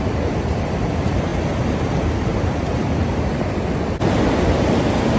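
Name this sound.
river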